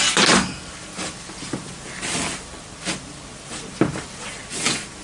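A long ruler knocking against a chalkboard as it is set in place, with two sharp knocks right at the start and lighter taps after. Chalk scrapes along the ruler as a word is underlined.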